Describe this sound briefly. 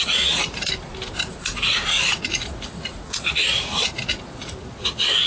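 Vegetable peeler drawn along a cucumber, shaving it into long ribbons.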